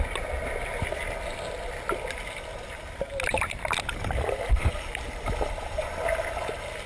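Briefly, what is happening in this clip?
Muffled underwater swimming-pool sound picked up by a camera held below the surface: water sloshing and gurgling.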